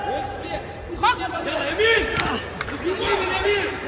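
Raised men's voices calling out and overlapping, the sound of ringside shouting during an amateur boxing bout.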